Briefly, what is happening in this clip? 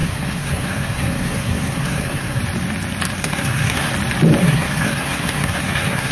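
Snails in their shells sizzling steadily in sauce in a frying pan.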